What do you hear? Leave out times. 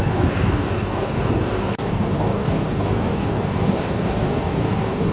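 Motorboat engine running steadily under way, a constant low hum, with wind buffeting the microphone and water rushing past the hull.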